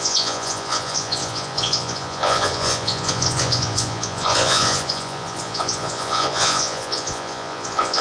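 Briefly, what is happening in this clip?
Ghee sizzling in an aluminium kadai.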